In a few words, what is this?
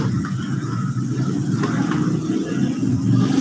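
vehicle engine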